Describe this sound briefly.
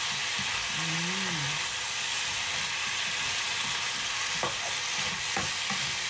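Chicken feet sizzling in a frying pan as they brown in soy and oyster sauce, stirred with a spatula that knocks against the pan a few times.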